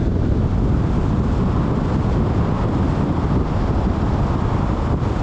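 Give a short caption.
Steady rush of tyre and wind noise from a car driving at road speed, with no changes or separate events.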